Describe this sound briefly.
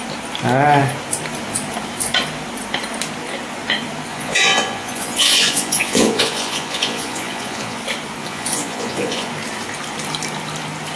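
Aluminium pots and steel vessels knock and clink now and then as soaked rice is handled and scooped in water, with a little splashing.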